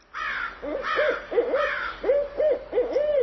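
Owl hooting: a quick run of short hoots, each rising and falling in pitch, which stops about half a second before the end.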